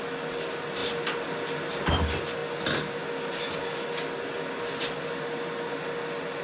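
A kitchen door being shut with one sharp thud about two seconds in, followed by a few faint clicks and knocks, over a steady faint background hum.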